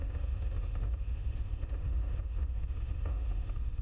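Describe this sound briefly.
Air-cooled VW Beetle flat-four engine running while the car is driven, heard from inside the cabin together with road noise: a steady, loud low drone.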